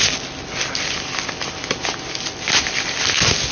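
Plastic bubble wrap being handled and unwrapped, crinkling. The crinkling is soft through the middle and comes as a louder burst near the end.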